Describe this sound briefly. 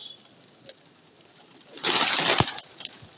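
A large flock of feral pigeons fluttering and cooing, with the rustle of many wings.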